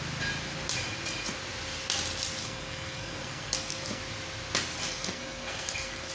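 Stick (arc) welding tack welds on a stainless-steel square-tube frame: a series of short crackling, hissing bursts as the arc is struck and broken at each joint. A steady hum runs underneath.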